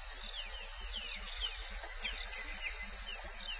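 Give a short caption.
An outdoor bush chorus: a steady high insect drone.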